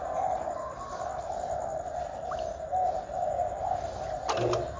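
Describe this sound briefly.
Birds calling steadily, many voices blending into one continuous low, fluttering sound.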